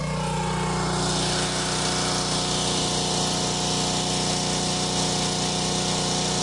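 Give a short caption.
Gas engine of a trailer-mounted pressure washer running steadily at full speed.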